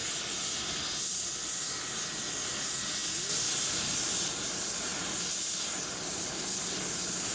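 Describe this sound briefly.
Bell 429 helicopter's twin turboshaft engines and main rotor running on the ground during start-up, before lift-off: a steady turbine whine.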